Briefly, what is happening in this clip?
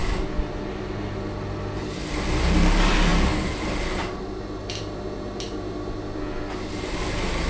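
Industrial sewing machine stitching in three short runs.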